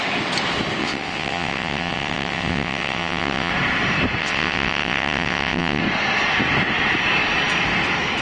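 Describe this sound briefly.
Jet aircraft engines heard from beside the runway.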